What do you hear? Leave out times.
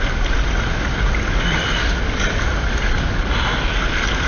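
Kayak being paddled through choppy water.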